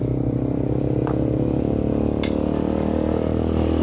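A motor vehicle engine running steadily and getting louder as it approaches. Two brief clicks are heard, one a little over a second in and one near the middle.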